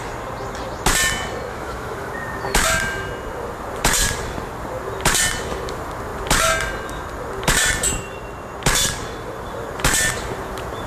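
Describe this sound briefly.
Tokyo Marui Glock 17 Gen4 gas blowback airsoft pistol firing, each shot a sharp crack with the slide cycling.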